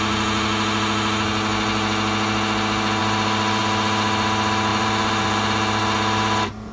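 Keurig K-Compact coffee maker humming steadily as it brews a cup, then cutting off suddenly near the end.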